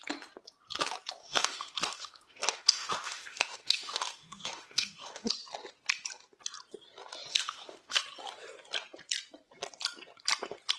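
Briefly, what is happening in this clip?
Chewing and biting of crunchy food, with many sharp crackling bites in irregular runs and short pauses.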